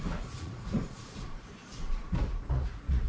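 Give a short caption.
A run of dull thumps and sharp knocks, about a dozen.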